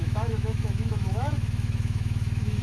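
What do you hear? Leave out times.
People talking over the steady low running of an idling motorcycle engine.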